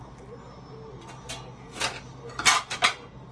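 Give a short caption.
Metal fork clinking and scraping against a baking dish as it digs into a baked lasagna.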